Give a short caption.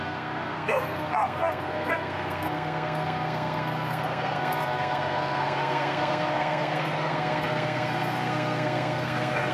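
A lone EMD SD40-2 diesel locomotive's two-stroke engine working hard as it pulls a train uphill, a steady drone with a held whine that grows louder as it approaches.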